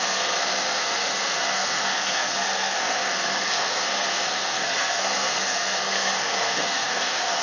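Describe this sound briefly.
Bathroom sink tap running steadily while a face is rinsed after a shave.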